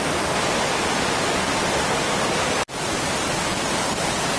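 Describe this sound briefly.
Steady rushing of water from the cascades and small waterfalls of a rocky mountain stream.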